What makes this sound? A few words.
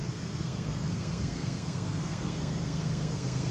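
traffic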